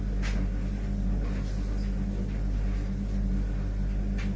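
A spatula scraping and tapping in a pan of fried rice a few times, about half a second in and again near the end, over a steady low hum.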